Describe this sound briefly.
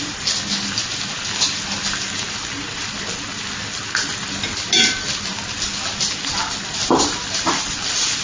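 Teriyaki-glazed pork ribs sizzling on an electric tabletop grill plate, a steady hiss. A few sharp clacks of metal tongs against the plate and ribs as they are turned.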